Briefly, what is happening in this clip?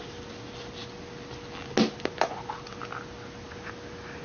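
A hollow plastic surprise egg being handled and pulled open: scattered sharp clicks and knocks of hard plastic with light rubbing between them.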